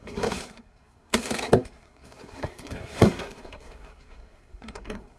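Handling noise at a white plastic cooler as a speckled trout is put in beside another fish: scraping rustles and two hard knocks about a second and a half apart, with a smaller knock near the end.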